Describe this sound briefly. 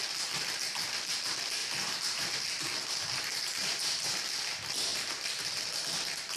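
Dense, rapid tapping and clicking over a steady high hiss.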